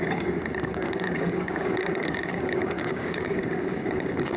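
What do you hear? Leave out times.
Mountain bike riding along a dirt singletrack dusted with snow and leaves: steady tyre-rolling noise broken by frequent knocks and rattles over bumps.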